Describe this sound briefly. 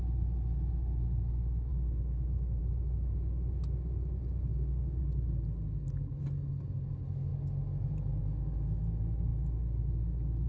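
Car being driven, heard from inside the cabin.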